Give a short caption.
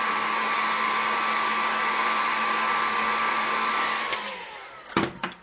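Handheld heat gun switched on with a click, its fan spinning up to a steady blowing whine as it heats a cut vinyl record.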